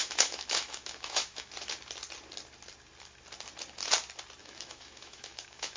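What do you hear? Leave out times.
Meffert's 4x4 puzzle cube being turned by hand: its plastic layers click and clack in quick irregular runs of turns, with short pauses between runs.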